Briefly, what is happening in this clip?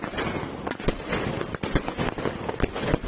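Aerial fireworks display going off in a dense, continuous barrage of rapid bangs and crackling.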